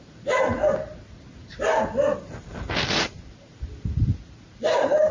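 A dog barking in the background, several short barks spread about a second apart.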